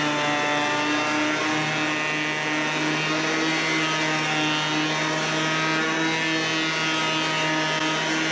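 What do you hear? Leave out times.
DeWalt DW733 benchtop thickness planer running with a steady high motor whine.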